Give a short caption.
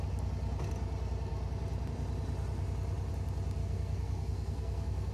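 Abra water taxi's inboard diesel engine running steadily, heard from on board: a loud, low, evenly pulsing engine note.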